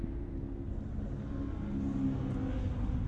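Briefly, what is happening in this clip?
Race car engines running on the circuit, heard as a steady drone that wavers in pitch, with wind buffeting the microphone.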